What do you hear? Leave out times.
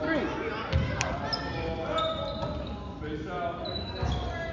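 Basketball bouncing on a hardwood gym floor during play, amid overlapping voices of players and spectators, all echoing in a large gymnasium.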